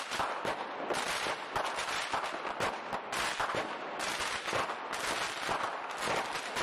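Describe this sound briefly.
Fireworks going off in a dense, rapid barrage of bangs and crackling, starting suddenly out of silence.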